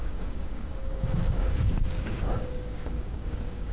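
1935 Philco 54C tube radio warming up with no station yet, giving only a low steady hum, with a few faint knocks.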